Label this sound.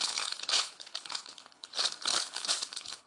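plastic bag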